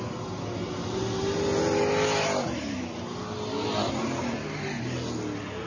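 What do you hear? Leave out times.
A pack of dirt-track race cars running hard around the oval, several engines at once.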